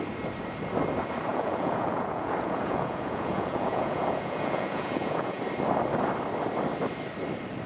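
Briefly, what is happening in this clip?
Airbus A320-232's twin IAE V2500 turbofan engines on final approach, a continuous rushing rumble heard from a distance that wavers a little in loudness, with a faint steady high whine.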